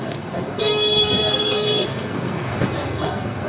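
A vehicle horn sounds once, a steady held toot of about a second starting about half a second in, over street traffic noise.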